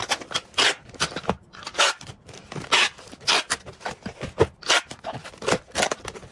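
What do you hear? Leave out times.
Clear packing tape being pulled off a handheld tape dispenser and pressed onto a cardboard box, in many short noisy pulls one after another, with the odd snap as the tape is torn on the dispenser's teeth.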